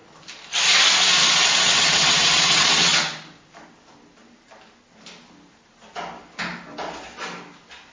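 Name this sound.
drill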